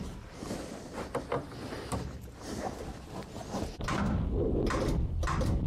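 Handling noise in a truck cab: faint rustling and a few small knocks, then from a little past the middle a louder run of sharp clicks and knocks, several a second.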